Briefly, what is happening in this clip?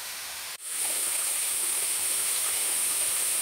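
Small creek and waterfall running steadily over rocks.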